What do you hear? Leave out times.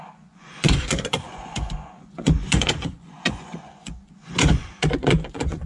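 An 8 mm hand nut driver ratcheting in runs of rapid clicks as fasteners in a dashboard radio mount are turned.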